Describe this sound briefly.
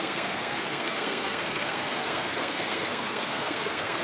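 Steady rain falling on broad banana leaves and the surrounding foliage, an even hiss that does not let up.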